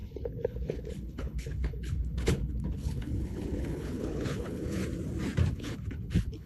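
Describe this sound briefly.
Deer chewing crunchy treats right at the microphone: irregular crisp crunches and clicks over a low rumble.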